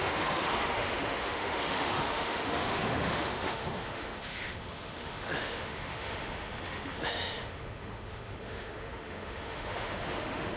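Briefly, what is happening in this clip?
Sea surf washing over the rocks, with wind on the microphone.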